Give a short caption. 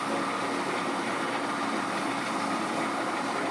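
Steady, loud drone of running paper-converting machinery on a factory floor, with a few faint steady tones through it and no distinct cutting strokes.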